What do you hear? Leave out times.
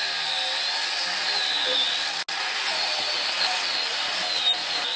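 An angle grinder with a thin cut-off wheel cutting through an old weld in a skid steer's steel loader arm. Its whine wavers and dips as the wheel bites.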